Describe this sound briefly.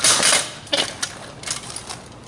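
Kick scooter rolling over concrete.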